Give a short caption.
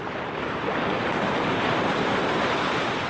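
Small waves washing onto a sand beach: two waves swell up and die away.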